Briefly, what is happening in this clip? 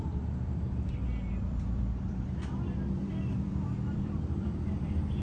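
Inside a moving city bus.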